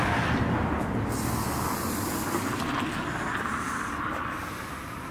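A passing car's road noise: a steady rush that slowly fades away.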